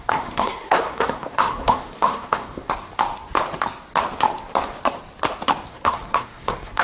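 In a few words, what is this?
horse hooves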